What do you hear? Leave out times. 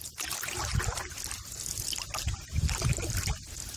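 Paddling a canoe: water splashing and dripping from the paddle in scattered small splashes.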